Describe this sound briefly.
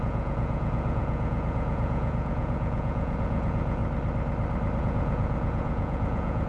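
International DV550 9.0-litre V8 diesel engine of a 1986 International S1700 truck idling steadily.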